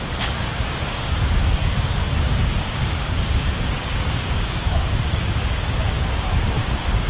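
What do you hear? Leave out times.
Outdoor field ambience with wind rumbling on the microphone.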